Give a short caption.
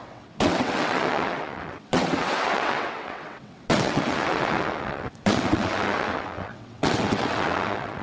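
A string of explosive detonations cut back to back.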